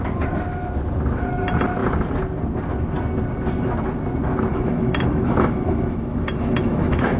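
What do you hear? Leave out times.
Mont Blanc Express electric train running on metre-gauge track, heard from inside the carriage.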